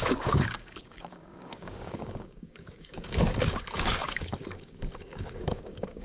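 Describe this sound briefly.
Water splashing and sloshing as a bull trout is played and lifted in a landing net beside an inflatable pontoon boat.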